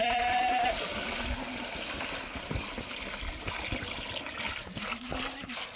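Water pouring and trickling into a basin on the ground as a steady splashing hiss, after a short bleat in the first second.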